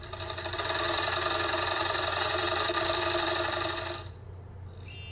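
Embroidery machine stitching at a steady fast rate for about four and a half seconds, then stopping. About half a second later a bright chime rings out and carries on over a low hum.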